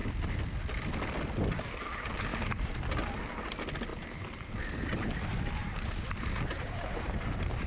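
Mountain bike riding fast over a rough dirt and rock-slab trail: tyre rumble with frequent rattles and clicks from the bike, under strong wind noise on the microphone.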